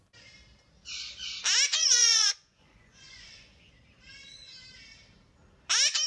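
Hahn's macaw calling: a harsh rasp about half a second in, then a loud, high call that falls in pitch, followed by softer chattering calls and the same loud falling call again at the end.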